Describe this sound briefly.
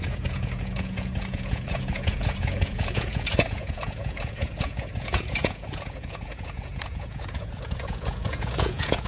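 Antique hit-and-miss stationary gas engines running.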